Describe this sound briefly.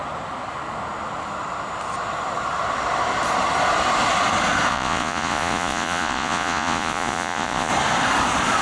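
ICE high-speed train passing close by.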